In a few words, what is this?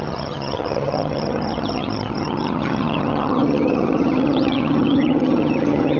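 engine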